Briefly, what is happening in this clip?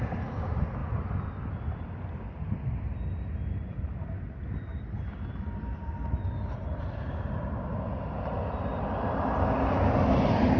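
Road traffic: a car passes close by.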